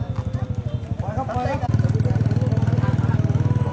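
A small engine running with a low, rapid pulse, getting louder about two seconds in, under people's voices.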